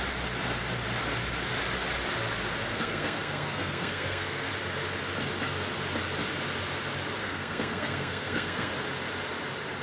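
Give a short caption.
KiHa 85 series diesel multiple unit accelerating away from a station platform: its Cummins diesel engines rev up, the engine note climbing in steps.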